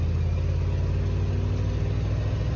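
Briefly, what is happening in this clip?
Engine of a 1971 GMC dump truck running at a steady pitch, heard from inside the cab.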